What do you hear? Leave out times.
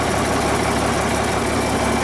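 Cummins 8.3-litre inline-six diesel running steadily in the forklift, with an even, unchanging engine sound.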